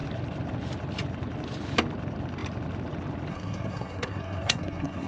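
Boat's motor running steadily, with a few sharp clicks and knocks, the loudest about one and a half seconds in and near the end.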